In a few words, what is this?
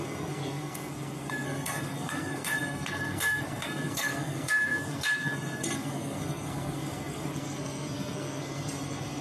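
hammer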